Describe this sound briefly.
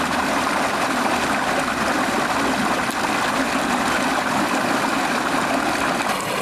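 Mountain stream running over rocks in small cascades: a steady rush and splash of water.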